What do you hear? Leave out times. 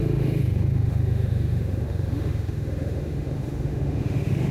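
A motor vehicle engine running steadily.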